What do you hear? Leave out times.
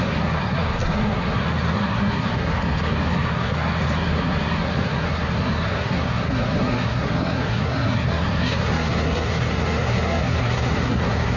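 Commercial ice maker's refrigeration unit running with a steady low hum, the machine working normally with its control board and system repaired.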